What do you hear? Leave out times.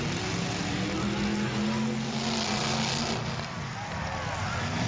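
Demolition derby cars racing on a dirt track, several engines running hard and revving up and down, with occasional bangs of cars hitting one another.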